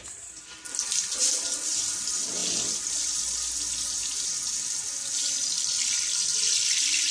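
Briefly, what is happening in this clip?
Water from a handheld shower head spraying onto an acrylic shower tray near the drain.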